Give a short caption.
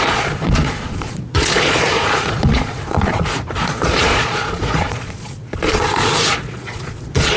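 Hands kneading crumbly cookie dough in a bowl.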